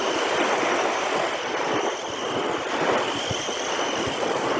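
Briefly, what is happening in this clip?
Radio-controlled car running on beach sand.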